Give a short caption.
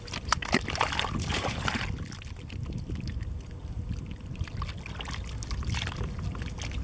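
Bare hands scooping and slapping through wet mud and muddy water: a steady run of squelches, splashes and trickles.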